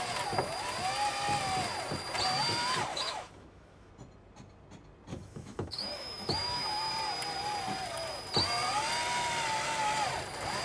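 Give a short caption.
Power drill running a one-inch hole saw, cutting holes in the boat's helm panel.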